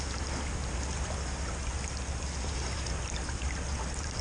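River water flowing steadily: an even hiss of moving current with a constant low rumble beneath it.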